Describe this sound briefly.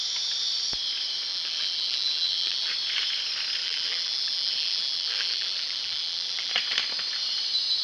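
Steady high-pitched chorus of night insects.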